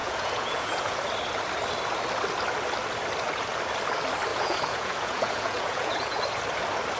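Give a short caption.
River water flowing, a steady rushing that does not change.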